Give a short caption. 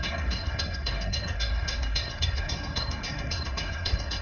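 Grade-crossing warning bell ringing in an even, rhythmic pattern while an NCTD Sprinter diesel multiple unit approaches with a low rumble.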